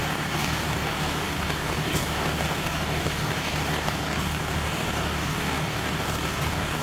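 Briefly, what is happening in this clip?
John Deere 3350 tractor's diesel engine running at a steady speed, with rain falling.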